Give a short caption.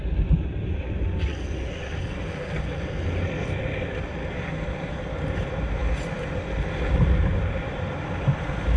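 Skateboard wheels rolling at about 25 mph on asphalt.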